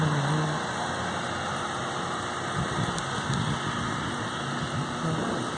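Chorus of periodical cicadas: a steady, unbroken drone of many insects calling at once.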